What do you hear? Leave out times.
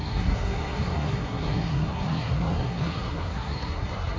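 Steam locomotive Southern Railway 154 working out of sight.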